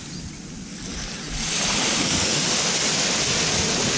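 Small waves washing up a sandy beach, the wash swelling about one and a half seconds in, with a low wind rumble on the microphone.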